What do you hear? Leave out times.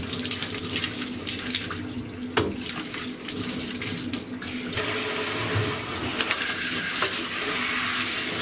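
Water running from a shower head over black plastic cassette-deck panels being rinsed by hand, with knocks of plastic handling.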